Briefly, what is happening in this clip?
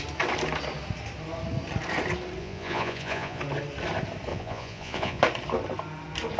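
Large plastic toy dump truck being shoved and scraped across stone paving, with small plastic toys clattering; a few short scraping bursts.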